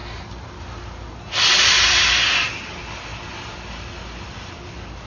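A forceful exhale of a big vape cloud blown at the microphone: one hiss of breath about one and a half seconds in, lasting about a second.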